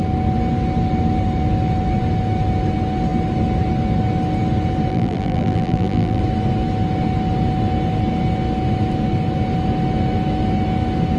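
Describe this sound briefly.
Cabin noise of a Boeing 777-300ER climbing out after takeoff.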